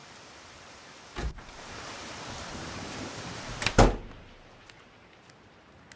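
Interior door being worked: a sharp latch-like click about a second in, then a louder cluster of heavy knocks near the middle, over a steady hiss. After the knocks the hiss drops and a few faint, sharp ticks follow.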